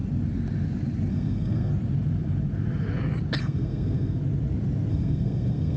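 Fishing boat engine running with a steady low rumble, heard from on board. There is one short sharp sound about three and a half seconds in.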